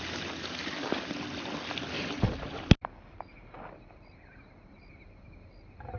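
Water from a garden hose running and splashing into a pig's mud wallow as it fills; it cuts off suddenly about two and a half seconds in with a sharp click, leaving only faint outdoor background.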